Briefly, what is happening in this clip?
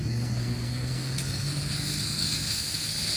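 Four-wheel-drive's engine running hard as it drives through a shallow river ford, with water spray hissing.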